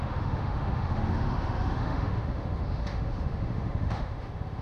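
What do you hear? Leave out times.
Motorcycle running on the move, a steady low rumble of engine and road noise.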